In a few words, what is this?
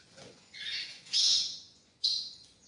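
sparrow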